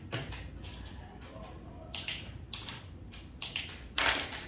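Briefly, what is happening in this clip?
Dog crunching and chewing treats in the base of a plastic pet carrier, a run of irregular crisp crunches.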